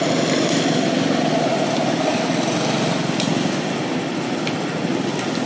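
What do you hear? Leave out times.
A motor vehicle engine, such as a passing motorbike, over steady outdoor background noise.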